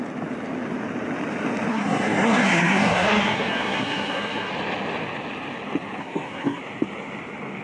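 A car driving past on a snowy road: its tyre and engine noise swells to a peak about three seconds in and then fades. Four short, sharp pitched clicks come close together near the end.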